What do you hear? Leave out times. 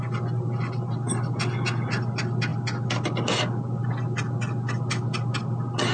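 Small irregular ticks and clicks of a fine brush working oil paint on a painting panel, with a few louder clicks scattered through, over a steady low room hum.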